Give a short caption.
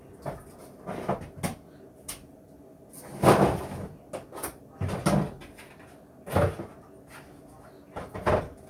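Rummaging in a low kitchen cupboard: a series of separate knocks and clunks from the cupboard door and the things inside being moved.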